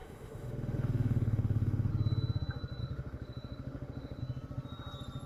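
Royal Enfield Meteor 350 single-cylinder engine running with an even exhaust beat. It swells loud about a second in, then settles to a quieter, steady run.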